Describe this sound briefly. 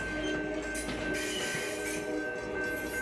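A Coaster commuter train rolls past with steady wheel and rail noise.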